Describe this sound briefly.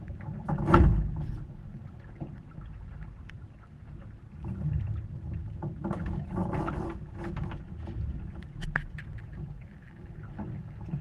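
Sailing noise aboard a small sailboat.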